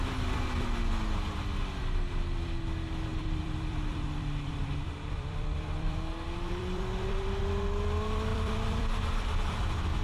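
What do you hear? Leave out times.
Suzuki GSX-R1000 sport bike's inline-four engine heard from the rider's position, its pitch rising and falling as the throttle is worked through the bends, over a steady rush of wind on the microphone.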